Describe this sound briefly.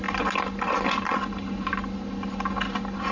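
Clear plastic clamshell packaging crackling and clicking as a Lew's baitcasting reel is worked out of it and handled.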